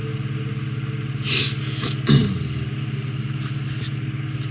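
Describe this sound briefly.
A steady low hum runs throughout.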